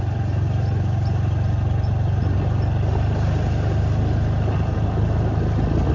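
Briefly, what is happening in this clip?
Motor scooter running while ridden slowly along a wet road, picking up a little speed. A steady low engine hum is mixed with rushing air noise.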